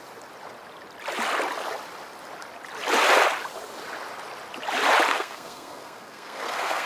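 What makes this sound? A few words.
car interior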